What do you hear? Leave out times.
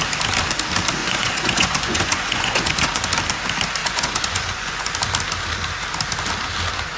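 HO scale model train rolling along KATO Unitrack, its wheels making a rapid, dense clatter of fine clicks over a steady hiss.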